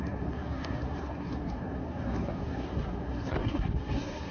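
A JR 101-series electric train standing at the platform, a steady low hum from its running equipment. About three and a half seconds in comes a burst of loud thumps, and near the end a single sharp knock.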